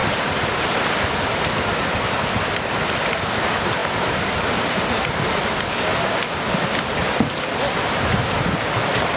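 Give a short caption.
Whitewater rapid rushing steadily, with loud churning and splashing water.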